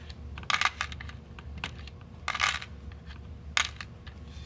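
Metal pins of a Purdue Pegboard clinking as they are pulled out of the board's holes and dropped back into its cups, a handful of separate clinks about a second apart.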